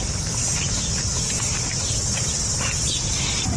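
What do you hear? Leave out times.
Steady high-pitched chirring of an insect chorus.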